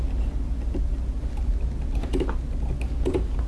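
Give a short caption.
Typing on a computer keyboard: a few scattered keystrokes.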